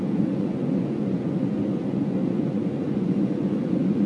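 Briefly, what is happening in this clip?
Steady cabin noise of an Airbus A319-114 on approach, heard from a window seat beside the wing: an even, low drone of the engines and the airflow, with a faint steady hum in it.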